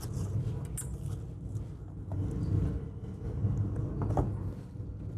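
Plastic shrink wrap on a smartphone box being slit with a small blade and pulled off, with scattered crackles of the film and taps of the cardboard box. A steady low rumble runs underneath.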